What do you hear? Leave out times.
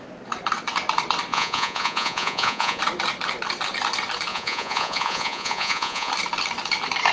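Wire balloon whisk beating a thick coffee, sugar and hot-water mixture in a plastic bowl by hand, whipping it into dalgona coffee foam; its wires tick rapidly against the bowl.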